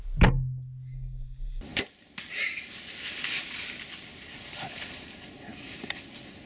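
A bow shot: one sharp snap of the released string about half a second in, with a low hum ringing on for a moment before it stops abruptly. After that, a steady high insect drone with rustling and scattered light clicks.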